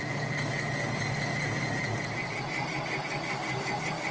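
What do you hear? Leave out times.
Metal lathe running under cut, a tool bit turning the steel trunnion shaft bushing: a steady low motor and gear hum with a high, even cutting whine.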